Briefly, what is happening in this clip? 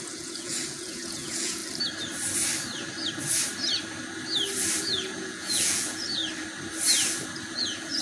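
Hand-milking a cow into a steel pail.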